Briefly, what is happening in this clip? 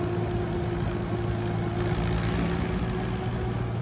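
Vintage tractor engine running steadily while the tractor drives along, heard close from on board as a continuous drone.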